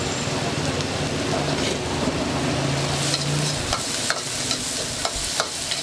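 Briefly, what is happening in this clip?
Fried rice sizzling in a hot wok while a spatula strikes and scrapes the pan in quick, irregular strokes.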